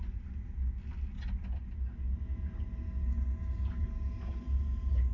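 Chinese-made 5 kW diesel air heater running as it works up to full power: a steady low rumble, with a fan whine coming in about two seconds in.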